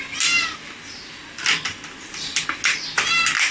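Plastic display bezel of a Dell Inspiron 15 being pried off by hand: a string of sharp snaps as its retaining clips let go, several followed by a brief squeak or creak of the flexing plastic.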